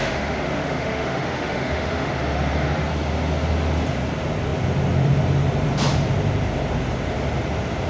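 Interior of a Mercedes-Benz O500U city bus on the move: the diesel engine running with cabin and road rumble, its note rising about halfway through as it pulls harder. Two short hisses sound, one at the start and one about five and a half seconds in.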